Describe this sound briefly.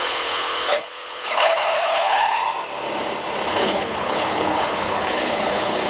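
A sharp knock.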